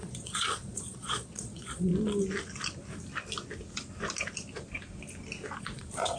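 Close-up crunching and chewing of McDonald's spicy chicken nuggets, in irregular crisp bites, with a brief low hum about two seconds in.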